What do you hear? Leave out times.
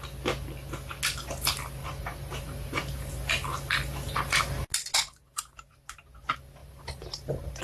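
Close-up eating sounds: chewing and biting of noodles and shellfish, with scattered sharp clicks of metal chopsticks and a spoon against a ceramic bowl.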